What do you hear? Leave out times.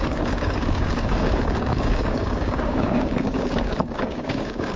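Electric mountain bike (Merida eONE-Sixty) riding down rocky singletrack.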